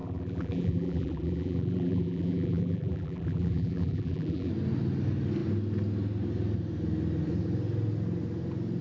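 A loud, steady low rumble that does not let up, with no clear strokes or rhythm.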